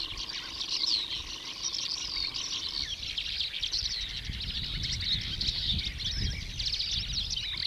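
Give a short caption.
A dense chorus of small birds chirping, many quick high chirps overlapping without a break.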